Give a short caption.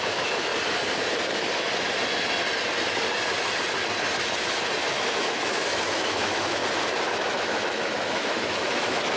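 Freight train of coal hopper cars rolling past at speed: a steady rumble of steel wheels on rail with repeated clacking as the wheels cross rail joints.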